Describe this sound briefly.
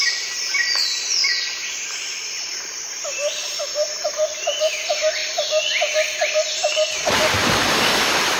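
Mixed wild birdsong: repeated short chirps and down-slurred whistled calls over a steady high insect drone.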